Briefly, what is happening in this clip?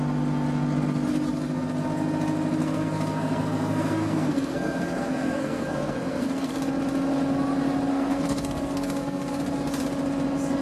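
Single-deck bus's diesel engine and drivetrain heard from inside the passenger saloon as it drives: a steady droning note that climbs slightly.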